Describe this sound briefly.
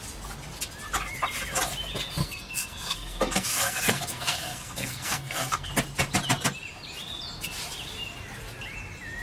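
Birds chirping and singing.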